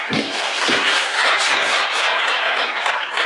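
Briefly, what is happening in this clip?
Audience applauding.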